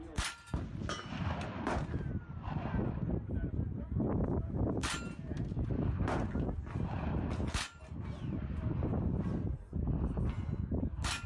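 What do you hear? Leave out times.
.22 rimfire rifle fired shot by shot.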